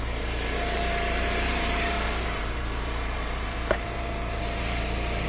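Small gas engine of a hydraulic log splitter running steadily, with a faint steady whine over it and a single short knock about three and a half seconds in.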